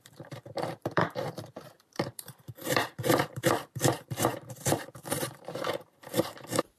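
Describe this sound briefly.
Kitchen knife chopping an onion on a cutting board.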